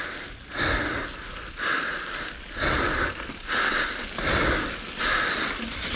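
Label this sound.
breathing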